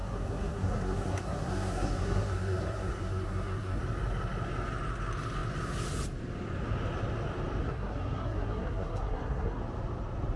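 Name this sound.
vehicle engine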